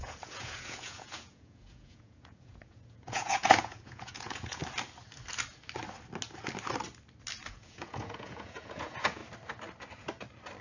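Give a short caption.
Panini Mosaic basketball card packs and their box being torn open and crinkled by hand: several bursts of foil and wrapper tearing and crinkling with quieter handling between.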